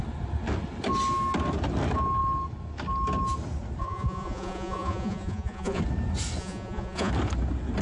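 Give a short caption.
Natural-gas-powered Autocar ACX garbage truck running.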